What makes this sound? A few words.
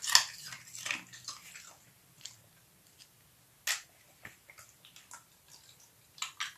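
dog chewing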